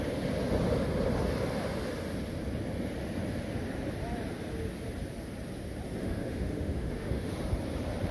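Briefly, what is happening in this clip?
Ocean surf breaking and washing up the beach, swelling and easing in loudness with the waves, with wind buffeting the microphone.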